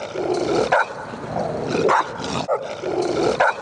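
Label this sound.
dog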